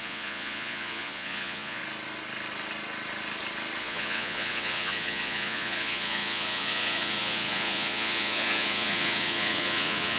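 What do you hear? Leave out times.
Engine of a Murray 11/36 riding lawn tractor running steadily as the tractor drives, growing gradually louder as it comes closer.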